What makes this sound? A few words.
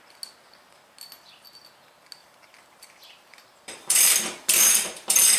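socket wrench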